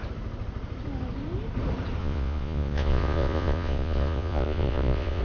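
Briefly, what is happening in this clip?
Yamaha Aerox 155 scooter riding over a broken road.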